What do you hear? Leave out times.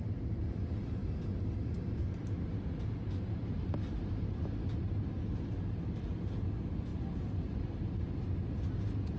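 Airliner cabin noise during the landing.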